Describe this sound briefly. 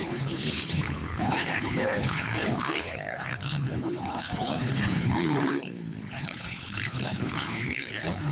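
Motocross dirt bike engines revving as the bikes race past and take jumps on a dirt track, with people's voices over them.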